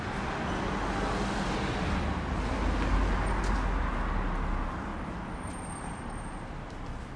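City street traffic: a car passes by, its sound swelling about two and a half seconds in and falling away a little after five.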